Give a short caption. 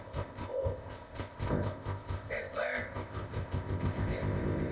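A 1994 Ford F-150's 302 V8 is cold-started in deep cold after months of sitting. The starter cranks briefly.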